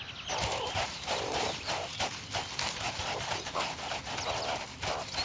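Meerkat digging in loose sand with its claws: rapid, uneven scratching and scraping strokes that begin about half a second in.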